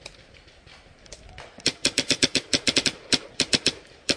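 Paintball marker firing in rapid strings: about eighteen sharp pops in two seconds, starting about two seconds in, with one last single shot after a short pause.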